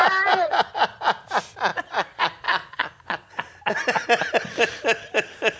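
Two men laughing hard together, a fast unbroken run of short laughs several a second.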